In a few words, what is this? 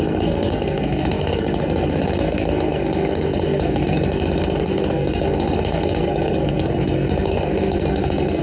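chainsaw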